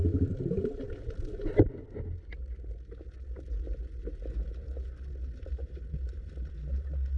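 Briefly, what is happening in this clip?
Water rushing and sloshing against the camera microphone in a steady low rumble.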